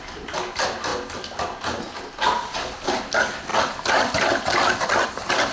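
A fork beating eggs into milk in a large metal basin, clattering against the metal in a quick, steady rhythm.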